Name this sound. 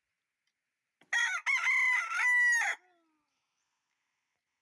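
rooster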